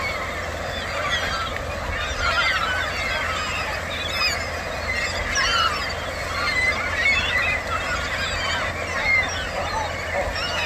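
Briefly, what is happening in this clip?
A dense, unbroken chorus of many seabird calls from a large feeding flock of cormorants with gulls among them, over a steady low rumble.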